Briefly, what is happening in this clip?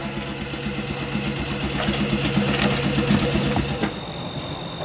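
Electric interurban trolley car on the rails.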